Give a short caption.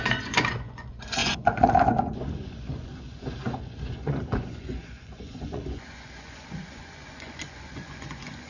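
Asari clams sizzling in butter in a pot as a spatula stirs them.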